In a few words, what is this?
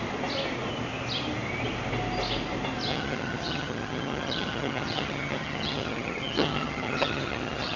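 bird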